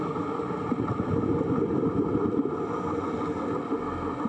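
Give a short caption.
Steady, loud rushing noise of open water recorded underwater by a camera in a waterproof housing during a scuba dive.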